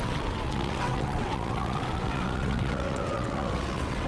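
A siren wailing, its pitch sliding slowly up and back down, over a steady low rumble of street noise.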